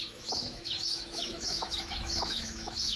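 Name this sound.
pigeons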